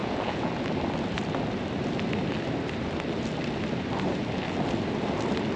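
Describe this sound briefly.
Blizzard noise.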